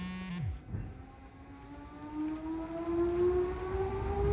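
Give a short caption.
Electric commuter train pulling away from a standstill: its traction motors give a whine that climbs steadily in pitch and grows louder as it accelerates.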